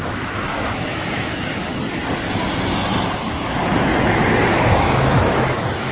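Road traffic going by, a steady noise of cars, with one vehicle swelling louder as it passes about three to five seconds in.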